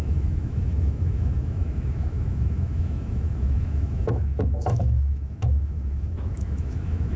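A steady low rumble, with a short run of sharp clicks and knocks about four to five seconds in.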